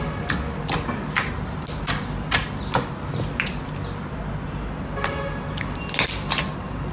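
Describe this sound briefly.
Slime being squeezed and poked by hand, giving irregular sharp clicks and pops as trapped air squelches out.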